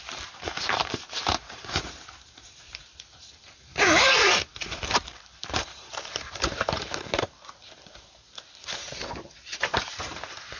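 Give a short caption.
Hands handling a paper notebook: the kraft cover and pages rustle and rub as it is opened and the pages are smoothed flat.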